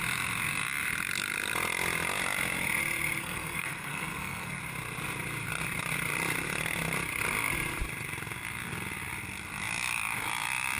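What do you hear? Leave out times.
Racing quad (ATV) engine running hard, heard from on the machine, its pitch rising and falling as the rider works the throttle.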